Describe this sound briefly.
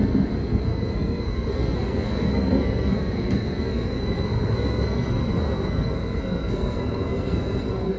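SBB double-deck electric train running through a covered station.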